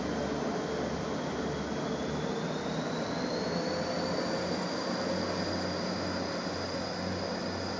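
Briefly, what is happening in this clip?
Class 175 Coradia diesel multiple unit pulling out of the station under power.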